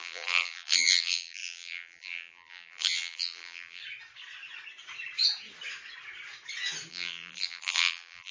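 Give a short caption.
Sun conure squawking.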